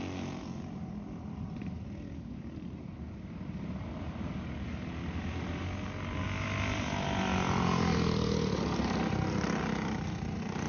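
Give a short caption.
Engines of several winged dirt-track karts racing, a continuous buzzing drone whose pitch rises and falls as they accelerate and back off for the turns.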